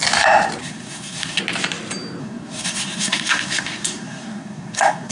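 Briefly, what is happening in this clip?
Chef's knife on a wooden cutting board: a few slow cuts through a whole onion.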